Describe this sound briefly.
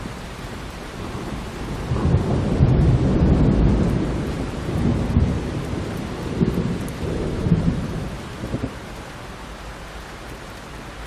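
Steady rain with a long roll of thunder.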